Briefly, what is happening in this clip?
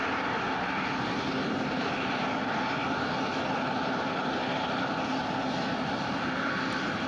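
Airliner engines running.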